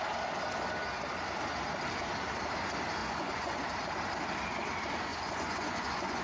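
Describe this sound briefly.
Train 18 (Vande Bharat Express) trainset's horn sounding one steady note as it approaches at speed.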